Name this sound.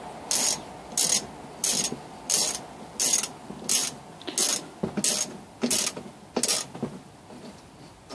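ratchet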